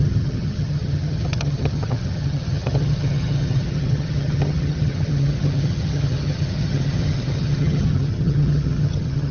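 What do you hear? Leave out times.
Wind buffeting the microphone over the engine and road noise of a Honda CB150R single-cylinder motorcycle being ridden along a road.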